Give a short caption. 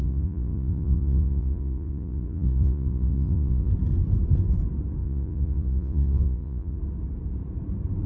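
Opel Astra H on the move: a steady low rumble of engine and tyre noise, with scattered light clicks and rattles.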